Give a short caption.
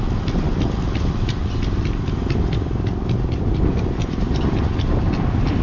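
Detroit Diesel 16V-71N two-stroke V16 diesel (1136 cubic inches) running steadily at a constant speed.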